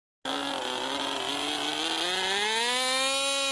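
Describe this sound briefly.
Magnum XLS-15A two-stroke glow engine of a model combat plane running at full throttle with a high buzzing whine.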